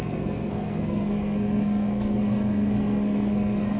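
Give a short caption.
Engine of a Solaris Urbino 12 CNG city bus running, a steady low hum heard from inside the passenger cabin.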